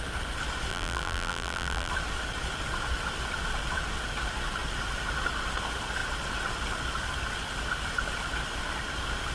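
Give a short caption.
Underwater noise of a passing lake freighter, the CSL Laurentien: a steady low rumble with a constant thin whine above it, which the uploader jokingly blames on a bad bearing.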